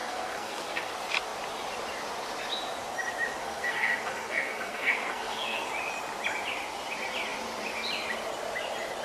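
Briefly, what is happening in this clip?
Several songbirds singing and chirping in short scattered phrases over faint steady background noise.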